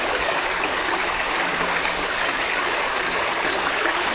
Inkūnai, Lithuania, river in the wood
Small, undisturbed, river in the wood
Utenos apskritis, Lietuva, 11 August 2022